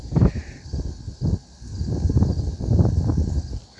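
Irregular low rumbling of wind buffeting a phone microphone outdoors, with a few soft handling bumps as the phone is moved.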